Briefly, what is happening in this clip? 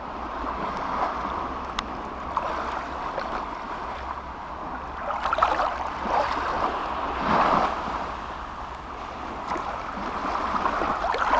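Small sea waves lapping and breaking on a beach.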